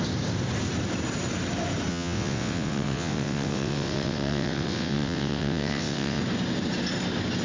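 Loud, steady road traffic passing close by, with a steady low engine hum.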